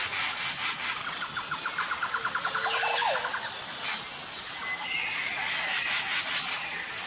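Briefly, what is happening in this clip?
Insects and birds: a steady high-pitched insect trill.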